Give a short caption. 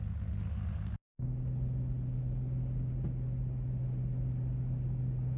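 Piston engine and propeller of a high-wing single-engine light aircraft running with a steady low drone.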